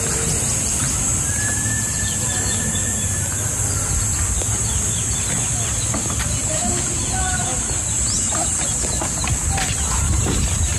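Outdoor rural ambience: a steady high insect drone with scattered short bird calls over a low rumble, and a few knocks near the end.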